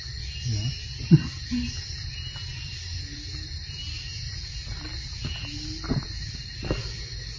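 Steady high-pitched chorus of forest insects, with a few soft knocks, the loudest about a second in.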